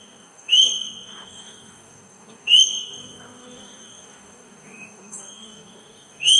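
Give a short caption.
Australian king parrot calling.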